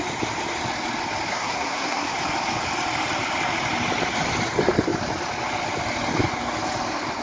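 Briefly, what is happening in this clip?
Irish Rail 22000 class diesel multiple unit moving slowly past, its underfloor diesel engines running and growing steadily louder as it draws nearer. Now and then a sharp clack of wheels over rail joints stands out.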